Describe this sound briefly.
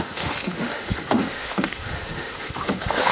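A big black bass thrashing at the surface as it is scooped into a landing net beside the boat, water splashing.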